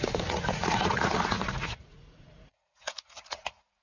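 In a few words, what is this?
crushing food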